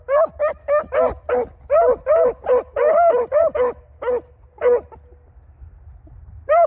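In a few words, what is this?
dog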